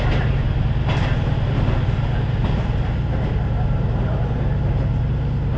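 On-board running sound of a KiHa 40 series diesel railcar under way: a steady low drone from its diesel engine and running gear. There is a brief click about half a second in.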